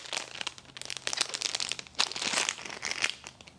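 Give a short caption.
Packaging crinkling and crackling as a small wrapped item is opened by hand, in quick irregular crackles with a few sharper snaps.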